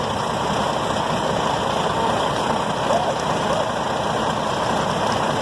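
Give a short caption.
Fire engine's engine running steadily close by, a constant even noise, with faint voices now and then.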